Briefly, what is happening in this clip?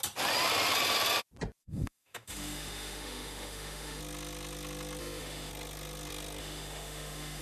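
Espresso machine at work.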